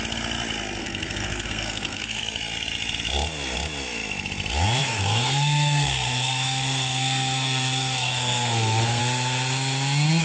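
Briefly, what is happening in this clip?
Two-stroke petrol chainsaw cutting through firewood logs: it revs up and holds at high revs through three cuts, dropping back toward idle between them.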